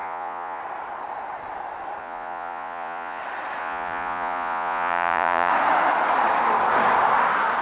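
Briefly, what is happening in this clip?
Road traffic passing.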